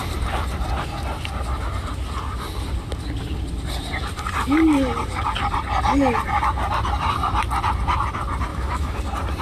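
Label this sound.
dog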